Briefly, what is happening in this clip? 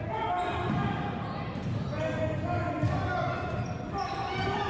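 A basketball bouncing on a hardwood gym floor during play, with indistinct shouting voices echoing through the large hall.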